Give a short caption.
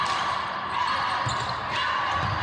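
Basketball thudding on a hardwood gym floor during live play, with repeated bounces over steady crowd chatter in a large, echoing gym.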